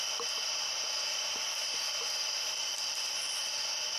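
Ghost box sweeping through radio stations, giving a steady hiss of static with a few faint short clicks and no voices coming through. Behind it runs a steady high-pitched chorus of night insects.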